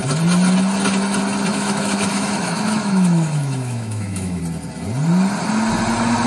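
1200 W Bravomix professional blender crushing ice. The motor spins up to a steady whine and winds down about two and a half seconds in. About a second later it spins up again, with the crushed ice churning noisily in the jar throughout.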